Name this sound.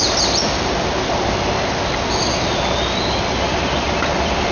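bird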